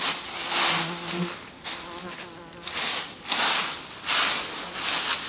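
Dry leaf litter rustling and crackling in a string of short swells as it is gathered up by hand. A small insect buzzes faintly through the first half.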